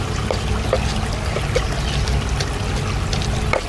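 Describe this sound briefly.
Wooden pestle pounding garlic and chilli in a stone mortar.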